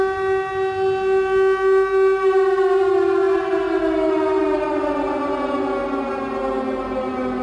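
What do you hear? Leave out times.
Air-raid siren wailing.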